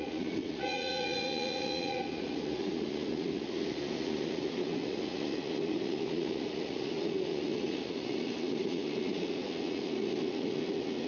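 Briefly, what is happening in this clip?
An EF65 electric locomotive hauling Hoki 800 ballast hopper wagons runs through with a steady rumble of wheels on rail.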